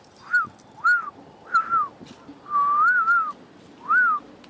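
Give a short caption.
A person whistling close by: a string of short rising-and-falling notes and warbling phrases, about fifteen in all, with brief gaps between them.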